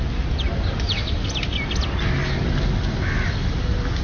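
Birds chirping: a quick run of short, high calls in the first two seconds and another near the end, over a steady low rumble.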